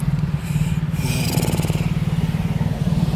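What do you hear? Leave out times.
Car engine and road noise heard from inside the cabin, a steady low drone.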